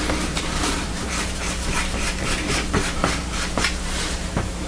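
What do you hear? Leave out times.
Small wooden stick scraping and tapping on cardboard while mixing and dabbing epoxy.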